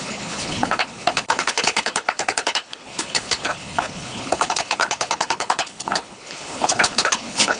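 Hammer tapping nails into the wooden seat of a stool, in three quick runs of sharp taps of about eight a second.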